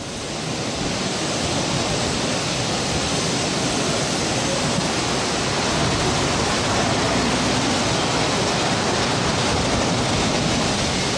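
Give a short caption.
Steam locomotive No 2 "Prince" standing and blowing off steam.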